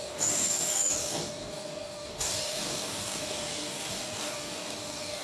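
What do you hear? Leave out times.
Plastic pipe belling machine at work: a steady hum with several sudden bursts of hissing, some carrying a falling whistle.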